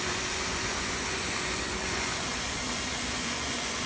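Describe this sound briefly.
A CNC plasma cutter's torch cutting 3/16-inch steel plate: a loud, steady hiss from the plasma arc and its air jet.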